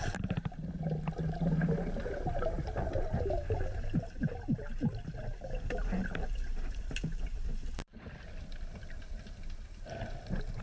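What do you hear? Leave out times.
Muffled underwater noise picked up through a camera housing while diving: low rumbling and gurgling water with scattered crackles.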